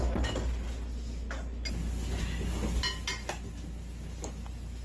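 Kitchen dishes and utensils knocking and clinking: a loud knock near the start, two more about one and a half to two seconds in, then three quick ringing clinks about three seconds in.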